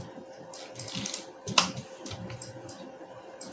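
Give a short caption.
Scattered faint clicks of a computer mouse and keyboard.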